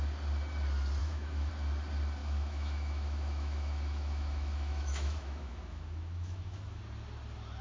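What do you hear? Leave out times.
Diesel engine of a McNeilus rear-loader garbage truck idling.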